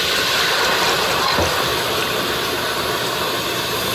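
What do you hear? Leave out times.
Browned chicken pieces sizzling steadily in a large stainless steel pan.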